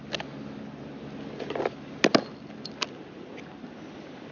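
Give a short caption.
Close handling noise of fishing tackle: scattered small clicks and rustles as fingers work a hook and a soft plastic lure, over a steady faint outdoor hiss.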